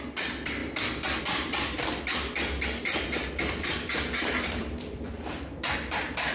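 Repeated sharp knocks of a hand tool chipping old tile adhesive off a wall, about three strikes a second, with a pause of about a second and a half past the middle before the strikes resume.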